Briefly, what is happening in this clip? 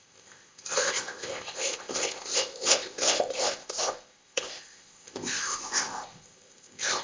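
Metal spatula scraping and stirring thick banana halwa round a metal kadai, in runs of quick strokes broken by short pauses. The halwa is being kept stirred as it cooks, until it stops sticking and comes away from the pan.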